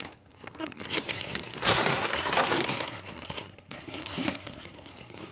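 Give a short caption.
Plastic poly mailer crinkling and rustling as it is pulled open by hand and a plastic-wrapped garment is drawn out of it.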